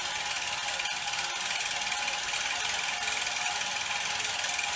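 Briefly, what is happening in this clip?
Film projector running: a fast, even mechanical clatter of the film being pulled through.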